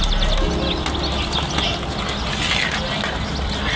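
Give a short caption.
Birds chirping over a faint crackle.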